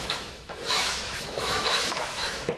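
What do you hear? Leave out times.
A hockey goalie's skate blades scraping across the surface in repeated swishes as he shuffles and drops into saves, with sharp knocks of pucks and sticks on the pads and the surface.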